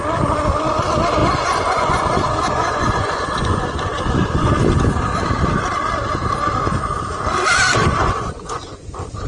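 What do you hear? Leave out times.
Brushless motor and drivetrain of an Axial SCX10.2 scale crawler whining as it crawls up rock.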